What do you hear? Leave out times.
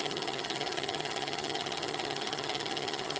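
Film projector running steadily, its mechanism giving an even whirr with a fast clatter and a constant hum.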